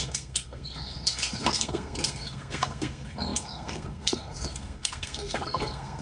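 Cooking-pot and metal-bowl handling: irregular sharp clicks and knocks, about one or two a second, with a few short high chirps and a low steady hum underneath.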